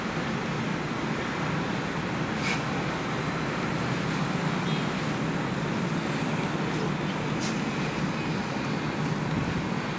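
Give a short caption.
Daikin VRV IV outdoor unit running with a steady low hum, its phase fault (error U1-04) corrected, with a few faint ticks.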